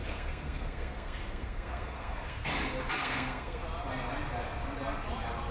Sec., Zhongshan Rd., 宜蘭市和睦里 - In the restaurant
In the restaurant, Traffic Sound
Sony PCM D50+ Soundman OKM II
Yilan City, Yilan County, Taiwan